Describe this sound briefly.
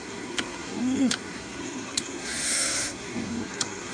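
Wooden spatula clicking and scraping against a metal wok full of cooked snails as they are picked out to eat, with a few short scraping hisses.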